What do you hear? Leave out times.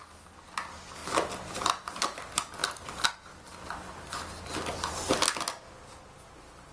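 Plastic makeup containers clicking and knocking together as a child's hands rummage through a makeup bag, a quick irregular run of small clicks.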